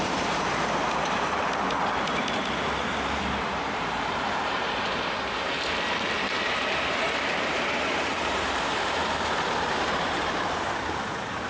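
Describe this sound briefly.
Road traffic driving over a railway level crossing: a motorcycle and a car pass.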